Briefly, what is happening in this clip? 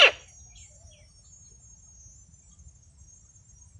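Coucal calls.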